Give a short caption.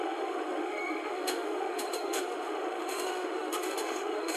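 Heavy diesel engines of a truck and a JCB tracked excavator running steadily.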